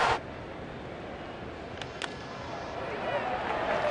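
Loud ballpark crowd and broadcast sound cuts off abruptly just after the start, leaving faint stadium crowd murmur. A single sharp crack comes a little over two seconds in, and the murmur swells slightly near the end.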